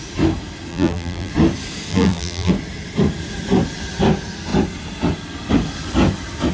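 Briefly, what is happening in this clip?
Steam tank locomotive starting a train.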